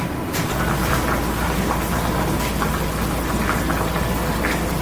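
Food cooking on a tabletop gas stove: a steady crackling, bubbling sound with a low hum beneath it, cutting off abruptly just before the end.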